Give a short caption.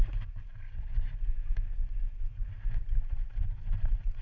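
Mountain bike being ridden fast down a dirt singletrack, heard from a helmet-mounted camera: steady wind rumble on the microphone with tyre and rolling noise, and the bike rattling.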